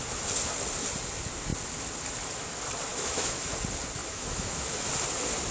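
Sea surf washing over a rocky shoreline: a steady rushing hiss of breaking waves and foam, with a few sudden low thumps along the way.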